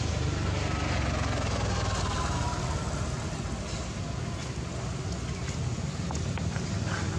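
Steady low engine rumble of a motor vehicle, with a whine that falls in pitch between about a half and two and a half seconds in. A few light clicks near the end.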